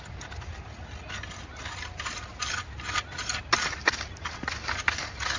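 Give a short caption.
A long-handled hand tool raking and scraping through dry, cloddy soil in repeated strokes.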